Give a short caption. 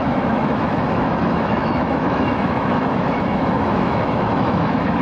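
Tank cars of a freight oil train rolling past close by: steady noise of steel wheels running on the rails.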